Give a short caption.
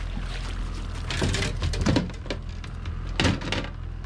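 Water pouring and splashing off a landing net as a chinook salmon is hauled out of the sea and onto a boat's deck.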